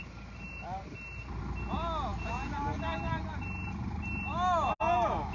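Concrete mixer truck's reversing alarm beeping steadily, a little under two high beeps a second, over the low running of its engine while concrete is poured down its chute.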